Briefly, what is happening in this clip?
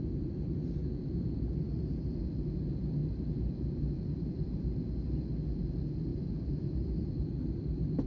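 Steady low rumble of engine and airflow noise inside the cabin of an Airbus A321 airliner on its approach to land, with a faint steady high whine above it.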